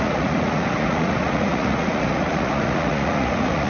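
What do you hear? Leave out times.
Steady rush of a shallow, fast river running over rocks and rapids, an even roar with no breaks.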